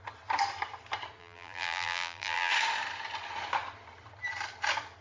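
Lanard pull-cord toy cars' coil-spring clockwork motors whirring through their gears in several short bursts, the longest about a second, as the cords are pulled and the mechanisms run.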